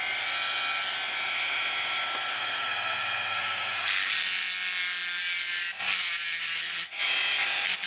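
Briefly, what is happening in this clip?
Handheld rotary tool with an abrasive cut-off disc running at a steady whine.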